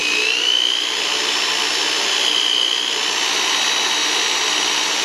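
Power drill running steadily, spinning a 1911 grip screw in its chuck against a triangular file that cuts back the underside of the screw head. A steady whine that rises slightly in pitch about half a second in and dips a little around three seconds.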